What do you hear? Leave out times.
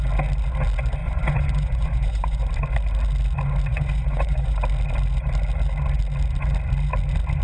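Steady low rumble of wind and trail vibration on a camera riding on a mountain bike along a dirt trail.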